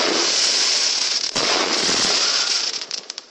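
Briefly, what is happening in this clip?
Aerial fireworks bursting.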